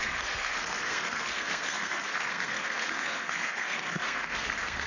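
A roomful of people applauding steadily, a dense patter of many hands clapping.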